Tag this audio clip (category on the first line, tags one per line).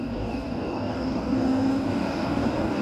Sound effects > Vehicles
city
public-transport
tram